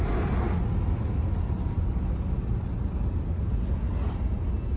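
Road noise inside a moving car's cabin: a steady low rumble, with a brief rustle right at the start.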